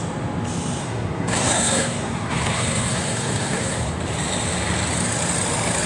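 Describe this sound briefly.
Radio-controlled drift car running and sliding across a tiled floor: a high motor whine over a hiss.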